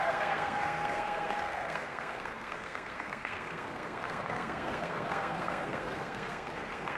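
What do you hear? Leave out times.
Audience applauding.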